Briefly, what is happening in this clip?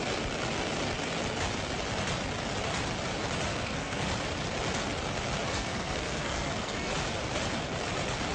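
Mascletà firecracker barrage in full fire: a continuous rapid, dense run of loud firecracker explosions.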